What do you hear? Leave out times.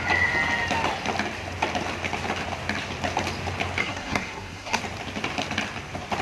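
Spicy sauce with chicken pieces boiling in a metal wok, a steady bubbling hiss, stirred now and then with wooden chopsticks.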